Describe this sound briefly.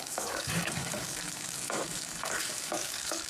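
Chopped red onion and minced garlic sizzling in oil in a nonstick frying pan while a wooden spoon stirs them, tapping and scraping irregularly against the pan.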